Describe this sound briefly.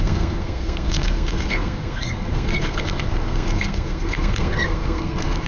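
Djungarian hamster eating a piece of green vegetable: faint, crisp chewing clicks, with many short, high squeaks scattered throughout.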